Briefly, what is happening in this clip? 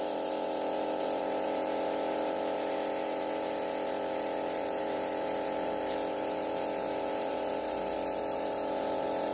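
Mini HVLP spray gun spraying: a steady rush of compressed air and atomised liquid from the nozzle, over a steady mechanical hum made of several held tones.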